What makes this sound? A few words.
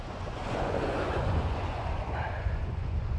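ocean waves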